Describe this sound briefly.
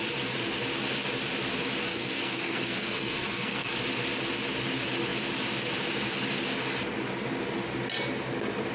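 Chopped onion frying quietly in a non-stick pan, with light taps of a wooden spatula.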